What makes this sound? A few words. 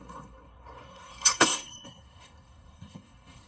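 metal tools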